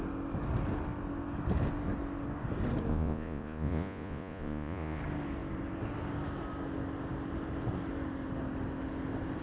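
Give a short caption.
Mercury 150 V6 two-stroke outboard running at cruising speed on a bass boat, with wind on the microphone.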